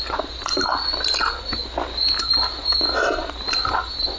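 Close-up chewing of fried masala fish: irregular wet mouth sounds and small clicks as he eats.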